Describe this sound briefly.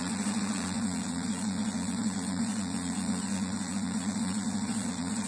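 Steady machinery noise of a running production line: a broad hiss under a strong low hum.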